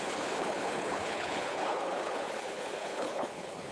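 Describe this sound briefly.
Eizan Electric Railway Kurama Line electric train passing close by, its wheels running loudly on the rails.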